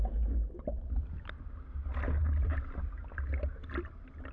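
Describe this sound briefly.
Seawater splashing and sloshing around a surfboard as a surfer paddles through the surf.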